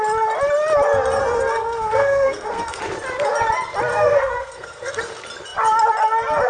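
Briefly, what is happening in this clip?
A pack of Porcelaine hounds baying in chorus as they trail a hare, many voices overlapping.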